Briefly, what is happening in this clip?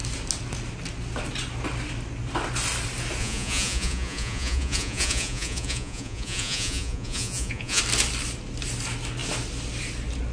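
Soft-wax strip work on a leg: crinkling and rubbing as a paper wax strip is pressed and smoothed onto the waxed skin.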